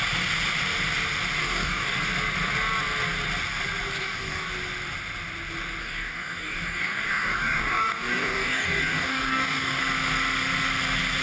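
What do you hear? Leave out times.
Yamaha Nytro snowmobile's four-stroke three-cylinder engine and track running at speed, the engine pitch rising and falling with the throttle.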